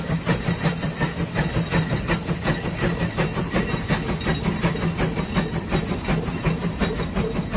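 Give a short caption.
Case steam traction engine under way.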